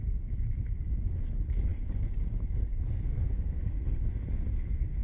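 Heavy wind rumble buffeting a GoPro's microphone as a mountain bike rolls along a dirt trail, with a faint steady high tone running through it.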